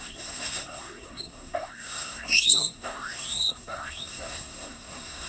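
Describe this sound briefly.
Guinea pigs squeaking.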